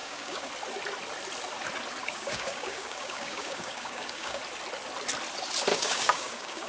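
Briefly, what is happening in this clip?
Small stream trickling steadily over rocks. A few short knocks and rustles of bamboo poles being handled stand out over it.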